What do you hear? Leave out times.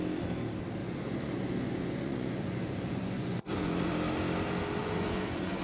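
Motorcycle engine running while riding, its pitch rising and falling with throttle and gear changes, over wind and road noise.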